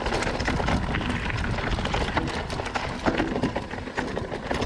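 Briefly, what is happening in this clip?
Mountain bike descending a rough, stony trail: the tyres rumble and crunch over the ground and the bike knocks and rattles over bumps. Wind rumbles on the microphone throughout.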